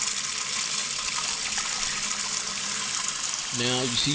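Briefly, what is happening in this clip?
Toilet tank refilling.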